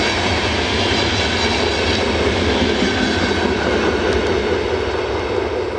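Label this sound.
passenger train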